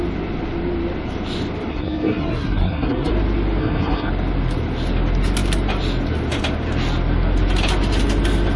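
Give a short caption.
Scania CN280UB city bus heard from inside the passenger cabin, its engine running steadily.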